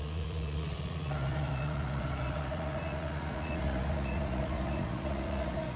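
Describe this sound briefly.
Rice combine harvester's engine running steadily under load.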